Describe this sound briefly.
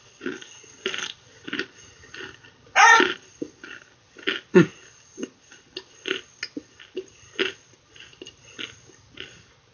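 Crumbling and crunching of microwaved Argo cornstarch chunks. It opens with a crackling rustle as the chunks are broken apart.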